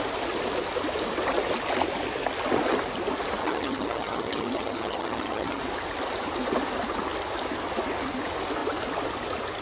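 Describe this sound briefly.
Shallow stream running steadily over rocks, with light splashing now and then as a corgi wades through it.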